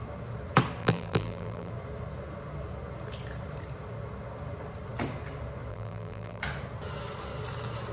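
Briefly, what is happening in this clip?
Long cooking chopsticks beating eggs against a glass bowl.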